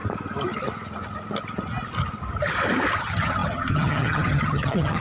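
Shallow sea water splashing and sloshing around hands working a fish out of a gill net, with small splashes and clicks at first. The splashing turns louder about two and a half seconds in and again near four seconds.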